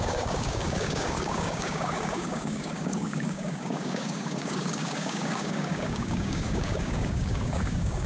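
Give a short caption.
Small sea waves washing and splashing over shoreline rocks.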